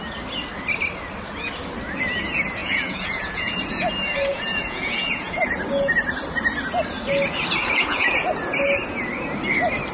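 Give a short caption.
Birds chirping and giving rapid high trills.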